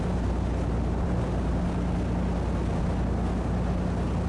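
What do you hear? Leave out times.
Fishing boat's engine running steadily at cruising speed, a constant low drone under the rushing hiss of the wake and water along the hull.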